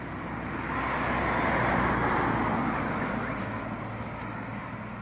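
A motor vehicle passing close by: road and engine noise swells over about two seconds, peaks, then fades away.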